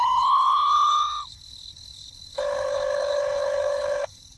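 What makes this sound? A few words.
tone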